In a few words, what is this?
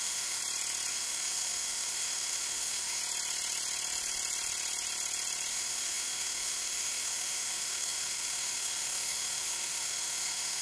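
air compressor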